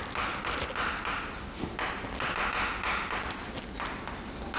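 Chalk writing on a chalkboard: a quick, irregular series of sharp taps as the chalk strikes the board, each trailing into a short scratchy stroke.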